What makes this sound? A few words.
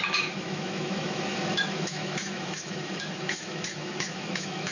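wire brush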